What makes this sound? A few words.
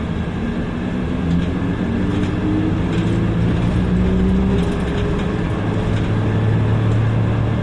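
bus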